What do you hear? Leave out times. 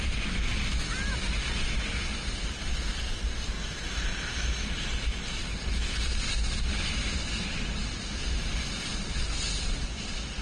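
Skis hissing and scraping through wet, heavy spring slush on a downhill run, with wind buffeting the microphone as a low rumble underneath.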